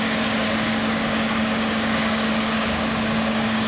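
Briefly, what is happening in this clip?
New Holland CSX7060 combine harvester running steadily while harvesting barley.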